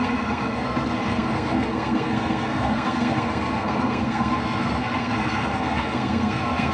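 HO scale model diesel locomotive running steadily along the track.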